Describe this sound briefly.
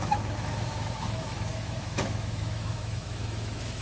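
Diesel engines of a New Holland tractor and a JCB backhoe loader running steadily, the tractor pulling a trailer through loose, dug-up soil.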